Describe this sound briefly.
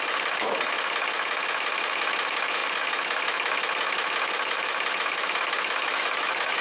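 Ford 3910 tractor's three-cylinder engine idling steadily, running after sitting unstarted for about a month.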